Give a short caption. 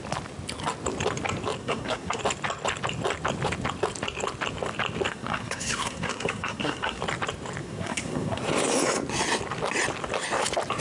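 Person eating instant ramen noodles close to the microphone: several long slurps of noodles between stretches of wet chewing full of quick mouth clicks.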